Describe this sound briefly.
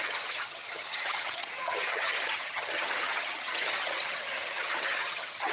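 Floodwater running and splashing: an even watery hiss broken by frequent irregular splashes.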